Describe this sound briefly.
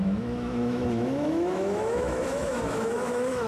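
Sports car making a hard launch from a standstill.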